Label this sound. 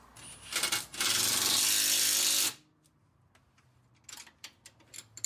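power tool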